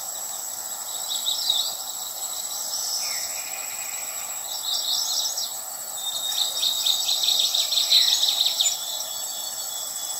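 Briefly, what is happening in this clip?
Embroidery thread being drawn through linen with a needle.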